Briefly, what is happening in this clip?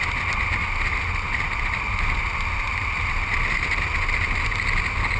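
Steady road and wind noise of a car driving on a wet road, picked up by a camera mounted low on the car's side: tyre hiss and wind rush on the housing.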